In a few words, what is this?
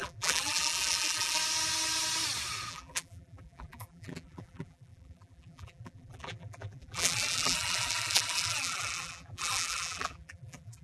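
cordless screwdriver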